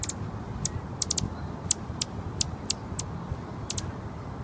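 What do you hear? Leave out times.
Anna's hummingbird giving sharp, high chip calls.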